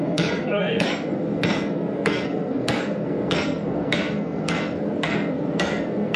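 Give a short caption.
Hand hammer striking red-hot rebar clamped in a blacksmith's vise.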